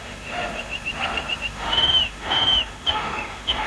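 Woodland birds chirping in quick runs of short notes, then longer warbling whistles, over a handsaw cutting wood in repeated strokes about every half-second.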